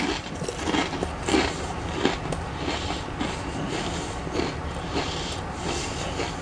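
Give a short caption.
Red Rock Deli kettle-cooked potato chips being bitten and chewed.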